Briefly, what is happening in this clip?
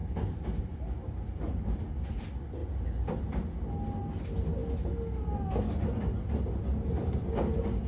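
Hankyu 9000 series electric train (Toshiba IGBT inverter) running at speed: a steady low rumble with scattered rail-joint clicks.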